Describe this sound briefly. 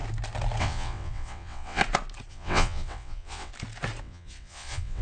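Cardboard box of Upper Deck Allure hockey cards being torn open and its wrapped packs pulled out: a dense run of crinkling, rustling and tearing.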